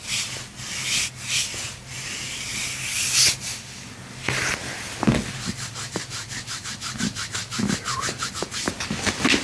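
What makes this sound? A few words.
skin rubbing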